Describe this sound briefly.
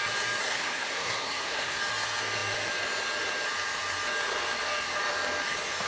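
Milwaukee heat gun blowing hot air over cellophane, running steadily with a whining fan.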